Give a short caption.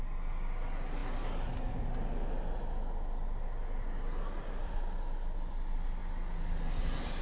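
Street traffic on a busy road: several vehicles swell and fade as they pass, over a steady low rumble of wind buffeting the microphone.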